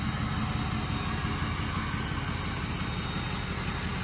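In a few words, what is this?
truck engine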